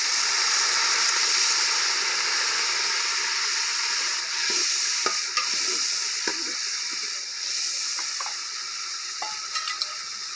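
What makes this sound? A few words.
frying onions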